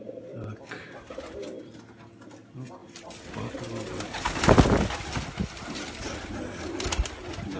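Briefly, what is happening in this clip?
Many domestic pigeons cooing together in a small enclosed loft, a steady overlapping murmur of low calls.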